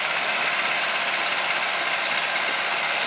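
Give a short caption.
MTZ-82 tractor's four-cylinder diesel engine running steadily under load while pulling a row-crop cultivator, heard from inside the cab.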